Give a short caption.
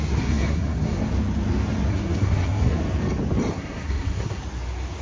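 Diesel railcar under way, heard from a carriage with open windows: a steady low engine drone over the rumble of the wheels on the track. The sound changes abruptly several times.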